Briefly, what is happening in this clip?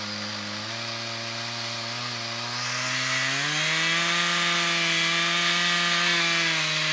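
Two-stroke chainsaw mounted in an Alaskan chainsaw mill, ripping a monkey puzzle log lengthwise.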